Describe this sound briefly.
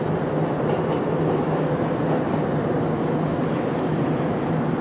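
Electric passenger train running on the rails, a steady wheel-on-rail noise with a hum.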